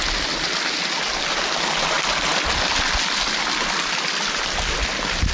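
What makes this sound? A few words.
flowing water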